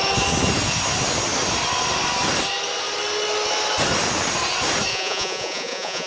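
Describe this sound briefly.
A 10-inch compound slide miter saw starts and crosscuts a wooden board.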